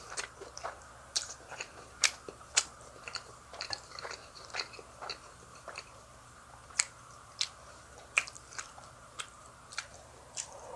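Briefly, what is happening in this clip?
Close-miked chewing of instant black-bean noodles, with wet lip smacks and small clicks throughout.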